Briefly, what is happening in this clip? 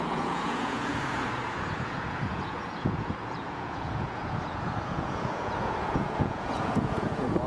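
Road traffic heard from the roadside.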